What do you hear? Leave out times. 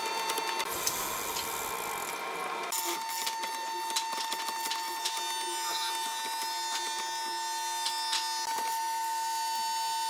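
Hollow-chisel mortiser running with a steady whine, its square chisel and auger boring into hardwood with scattered clicks and knocks.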